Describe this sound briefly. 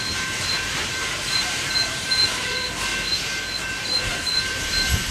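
Loaded coal hopper cars of a freight train rolling past, steel wheels rumbling steadily on the rails with a thin, steady high-pitched wheel squeal.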